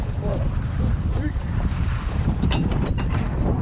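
Wind buffeting the microphone over a steady low rumble of the boat on open water, with faint voices. About three seconds in come a few sharp knocks as the gaffed yellowfin tuna is hauled over the gunwale onto the deck.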